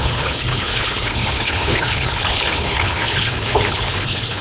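Hot oil sizzling steadily as potato-wrapped chicken pieces fry in a pan.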